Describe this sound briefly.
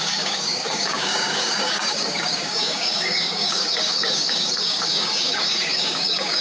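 Steady, fast-pulsing chorus of insects, with a few short runs of rapid clicks.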